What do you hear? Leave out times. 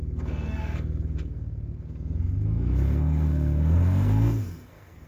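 Off-road Jeep engine working on a steep trail climb, revving up and down unevenly under load.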